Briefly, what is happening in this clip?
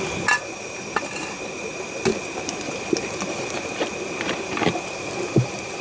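A frying pan of water heating on a portable gas stove: a steady hiss as small bubbles form.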